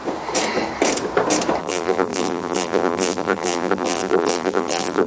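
Metal-on-metal clicks of an open-end wrench working the 13 mm nut at the top of a scooter's rear shock absorber, about three short clicks a second as the nut is turned off while the piston rod is held still.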